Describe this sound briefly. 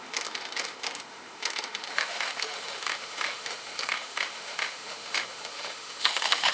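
LEGO Great Ball Contraption module running: small plastic balls rolling and dropping along plastic ramps and girders in a stream of irregular clicks and rattles, over the steady clatter of the module's gears.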